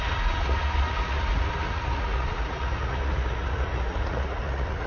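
Off-road truck driving slowly on a dirt trail: a steady low rumble.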